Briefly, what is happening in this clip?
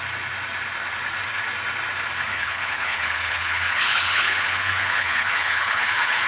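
N-scale model train running past: the locomotives' small motors and the wheels on the track make a steady whirring hiss that grows louder as the train nears, with a few brief clicks.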